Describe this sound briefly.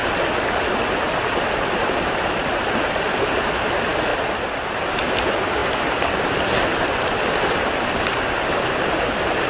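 Shallow river flowing over stones: a steady rushing of water.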